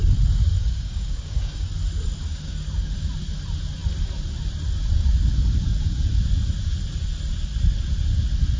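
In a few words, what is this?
insects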